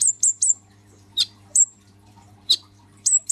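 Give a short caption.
Caged male kolibri ninja sunbird singing energetically: a fast, unbroken stream of high, sharp chirps and trills in rapid bursts, with only short pauses between phrases.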